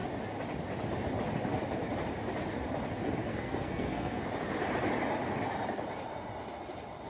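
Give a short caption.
Electric locomotive's horn sounding as the train passes at speed.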